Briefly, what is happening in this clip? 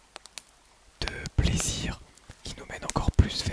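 A man whispering close to a pair of microphones, with many sharp clicks and rustles between the words from black leather gloves moved and rubbed right at the mics.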